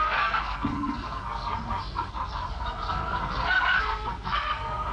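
A flock of chickens clucking, with many short calls overlapping one another.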